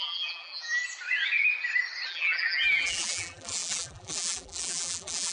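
Birds chirping for about three seconds, then a broom sweeping the pavement in even, hissing strokes, roughly two a second.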